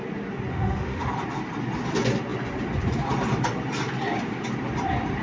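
Boiled potato being grated by hand on a flat stainless steel grater: repeated rasping scrapes, with a few sharper clicks about one and a half and three and a half seconds in.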